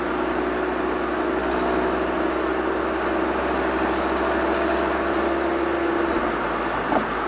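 Exhaust of a stock 2018 Audi TT RS with its 2.5-litre turbocharged five-cylinder, sport exhaust valves closed in Comfort mode, at a steady cruise with an even drone. The note changes about six seconds in.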